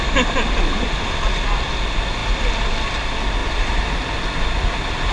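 Steady rushing of a whitewater river, an even wash of moving water, with faint voices briefly near the start.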